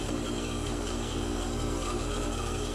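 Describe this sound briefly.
Air-conditioner condensing unit with compressor and condenser fan running, a steady hum.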